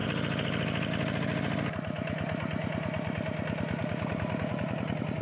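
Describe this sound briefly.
Two-wheel hand tractor's engine running steadily with an even chugging pulse.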